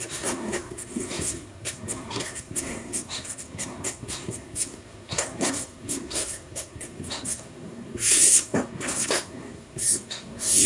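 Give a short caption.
Pen writing on paper: many short scratchy strokes of handwriting.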